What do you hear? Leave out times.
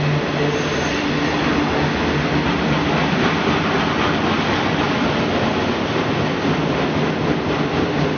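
A long train of freight wagons loaded with steel rolling past close by, the wheels clattering on the rails.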